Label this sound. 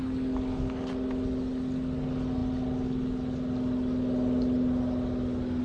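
boat motor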